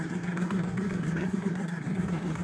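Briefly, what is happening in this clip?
A vehicle engine idling steadily, a constant low drone with no change in pitch.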